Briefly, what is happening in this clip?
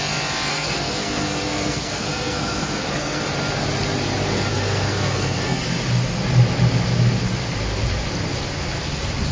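Two-spindle automatic wet tile cutter running: electric spindle motors humming while the multi-blade saws cut ceramic tiles into strips under a steady hiss of spraying water.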